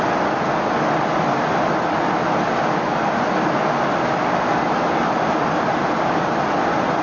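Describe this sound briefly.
Cabin noise of a Boeing 737-800 heard from a seat beside its CFM56-7B turbofan engine: a steady noise of engine and rushing air at cruise.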